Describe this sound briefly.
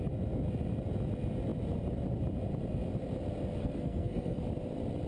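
Dirt bike engine running under load, heard from a helmet-mounted camera: a loud, steady engine note that rises and falls with the throttle.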